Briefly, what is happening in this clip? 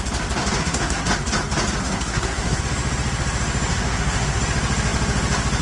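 Bilt Hard 420cc single-cylinder gas engine on its first electric start.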